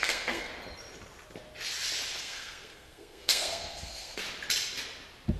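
Flat fire hose and a nylon carrying strap with buckles being handled on a concrete floor: irregular rustling and slapping of fabric, with a dull thud about five seconds in.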